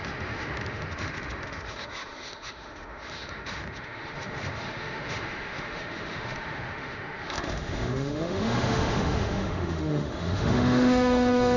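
Onboard a radio-controlled glider: wind rushing over the camera microphone while it glides. About seven and a half seconds in, the propeller motor starts with a whine that rises in pitch, then runs steady and loud near the end under power.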